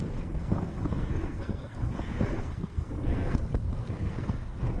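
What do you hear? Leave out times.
Wind rushing over the microphone of a camera on a moving mountain bike, with irregular sharp rattles and knocks from the bike running over rough trail.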